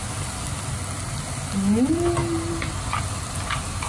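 Ground beef sizzling steadily in a pot on the stove, with a few light clicks of a spatula as mashed potato is added and stirred in. A short rising hum sounds about two seconds in.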